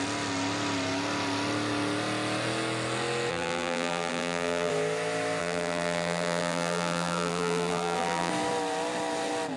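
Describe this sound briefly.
Single-engine modified pulling tractor running at full throttle down the track.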